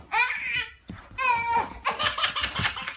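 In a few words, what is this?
baby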